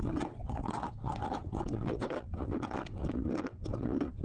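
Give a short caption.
Close-miked biting and chewing of dry eating chalk: dense, crisp crunching and gritty scraping as the chalk breaks up between the teeth.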